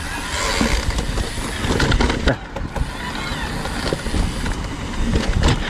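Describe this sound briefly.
Mountain bike rolling over a dirt trail: tyre noise and frequent knocks and rattles from the bike over bumps, with wind rumbling on the microphone.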